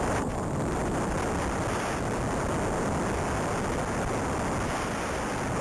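Loud, steady rush of wind on the microphone mixed with motor and tyre noise, picked up by an onboard camera on a radio-controlled car racing at speed.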